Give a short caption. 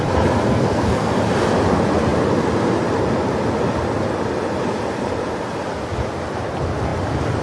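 Sea surf: waves breaking and washing up the shore in three surges, each swelling and easing away before the next.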